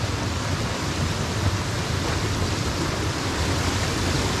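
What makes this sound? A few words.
river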